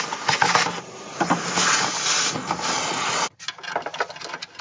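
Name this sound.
cable tie cutting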